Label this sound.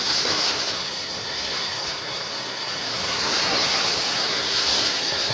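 waves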